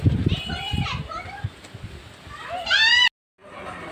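Children's voices calling outdoors, ending in one loud, high, drawn-out call about three seconds in that cuts off suddenly. Low thumping handling noise on the microphone in the first second.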